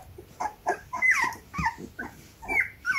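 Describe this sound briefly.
Puppies vocalising while play-fighting: a string of short yips and growls.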